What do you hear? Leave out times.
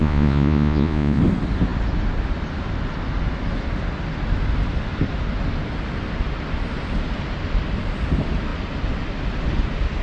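Wind buffeting the camera's microphone: a steady low rumble with gusts.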